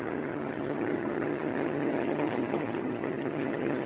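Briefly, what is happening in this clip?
LMS Black Five steam locomotive 5407 hauling a passenger train, its rumble growing steadily louder as it approaches.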